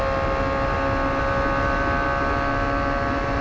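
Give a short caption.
Kawasaki ZX25R's 250 cc inline-four running through an aftermarket exhaust while riding at a steady cruise. The engine note eases down, climbs.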